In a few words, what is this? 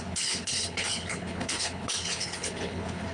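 spoon and pan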